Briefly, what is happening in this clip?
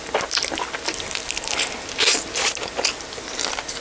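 Close-miked chewing of a bite of pizza crust with arugula: a run of crisp crunches and wet mouth clicks.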